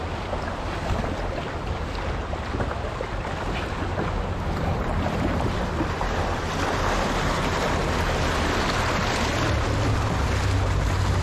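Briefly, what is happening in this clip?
Fast river current rushing and splashing around a canoe, with wind buffeting the microphone.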